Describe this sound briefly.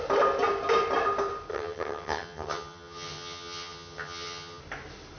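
Spoon knocking and scraping against a metal mixing bowl as minced abalone is tipped into a pot, the bowl ringing between strokes.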